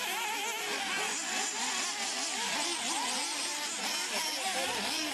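Several nitro RC buggies' small two-stroke glow engines racing together, each high-pitched whine rising and falling over and over as the throttles are blipped through the corners and jumps.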